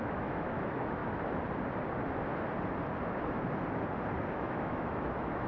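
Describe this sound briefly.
Whitewater river rapids rushing, heard from a kayak on the water as a steady, even noise.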